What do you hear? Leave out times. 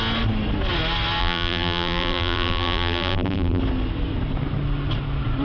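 Race car engine heard from inside the cockpit at full throttle, its pitch climbing in long sweeps and dropping sharply several times as the driver shifts gears and lifts.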